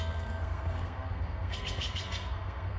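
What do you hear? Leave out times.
A bird calling in two quick trills of rapidly repeated high chirps.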